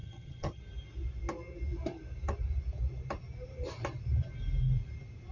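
Several light, irregularly spaced clicks of metal tweezer tips tapping against a square surface-mount IO chip and the laptop motherboard as the chip is nudged into line with its pads. They sit over a low steady hum.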